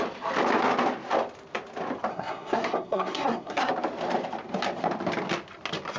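Clear plastic packaging being handled and pulled apart as a headset is unboxed: an irregular crinkling and crackling with many sharp clicks, over the steady noise of a loud boiler in the room.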